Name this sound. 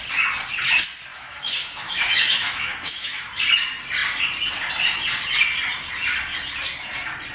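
budgie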